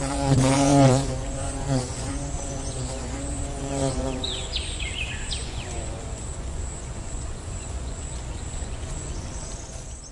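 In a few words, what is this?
insect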